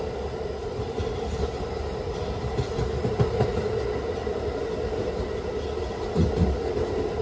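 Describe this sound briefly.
NYC Subway R211A car's Alstom OptONIX IGBT-VVVF propulsion accelerating away from a station.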